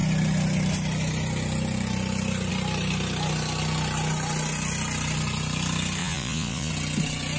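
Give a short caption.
Outrigger boat's engine running with a steady low drone, heard from on board.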